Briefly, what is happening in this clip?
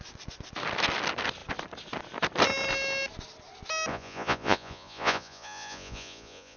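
Gravity-feed paint spray gun hissing in repeated bursts of compressed air as it sprays paint.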